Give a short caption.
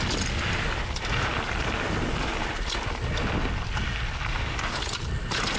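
Wind buffeting the bike-mounted microphone over the rumble of mountain bike tyres rolling fast on loose gravel, with a few sharp clicks and rattles from stones and the bike.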